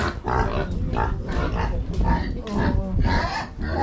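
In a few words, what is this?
pig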